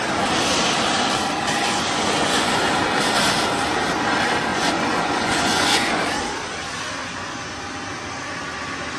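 Handheld gas torch burning with a steady hiss, heating the wheel bearing housing so the press-fit outer race expands and can be driven out. The hiss cuts off about six seconds in, leaving a quieter steady background.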